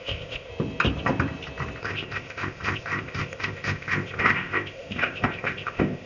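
Irregular metallic clicks and taps of a screwdriver and a small nut being worked onto a wiring terminal post of a fuel pump and sending unit, several a second, with a couple of louder knocks near the end.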